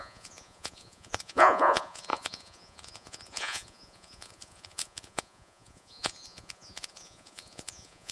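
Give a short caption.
Small dog barking in short sharp barks.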